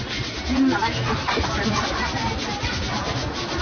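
Hands scrubbing the rear wheel of an NS200 motorcycle during a hand wash: steady rubbing and scrubbing, with a single sharp click about a second in.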